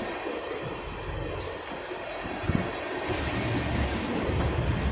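Freight train of railroad tank cars rolling past on the rails: a continuous rumble of wheels and cars, with a short clank about two and a half seconds in, and the rumble growing louder from about three seconds in.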